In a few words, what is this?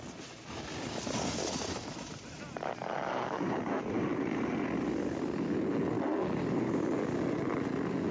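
snowboard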